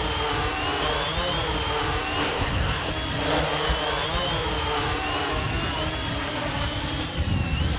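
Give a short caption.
Home-built quadcopter drone's four brushless motors and propellers whining as they spin up and lift it off.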